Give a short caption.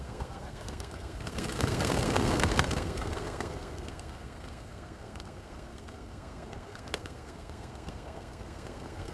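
A large flock of pigeons cooing and grunting continuously.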